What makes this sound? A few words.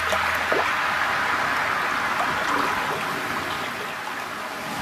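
water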